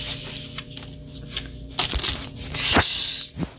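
Paper and tissue paper rustling and crinkling as items are handled in a cardboard box. There are a few sharp paper scrapes about two seconds in, and the loudest comes about three seconds in, as a card is drawn from its envelope.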